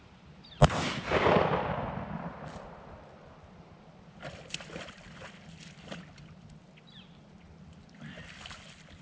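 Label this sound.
shotgun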